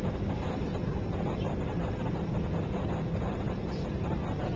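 Steady airliner cabin noise in flight: the even rush of the jet engines and airflow, heaviest in the low range, with a faint steady hum.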